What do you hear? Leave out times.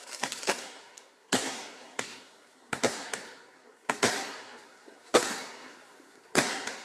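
Aerial fireworks bursting overhead in a rapid barrage: a long string of sharp bangs, each trailing off briefly.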